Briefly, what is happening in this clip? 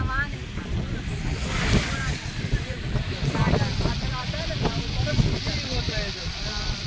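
Steady low road and engine rumble inside a moving vehicle's cabin, with passengers talking faintly now and then.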